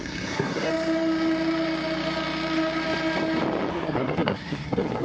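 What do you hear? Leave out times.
Engine of a Borus SCOUT-PRO XL amphibious all-terrain vehicle running as it drives through water, with splashing and churning from the hull and wheels.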